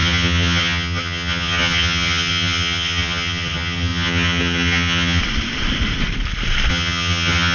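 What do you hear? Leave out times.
Wind rushing over an action camera's microphone while skiing, with the hiss of skis sliding over snow swelling and fading through the run.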